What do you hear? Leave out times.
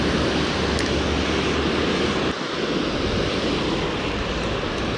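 Surf washing on a beach, with wind rumbling on the microphone.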